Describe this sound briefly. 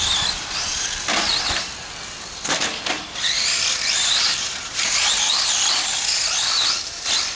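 Radio-controlled short-course truck running on a dirt track: a high-pitched whine that rises and falls in pitch as it speeds up and slows, cutting out briefly several times.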